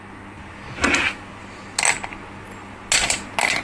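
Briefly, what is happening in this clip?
Brass BBQ gas fittings dropped into a stainless steel bowl, clattering and clinking metal on metal.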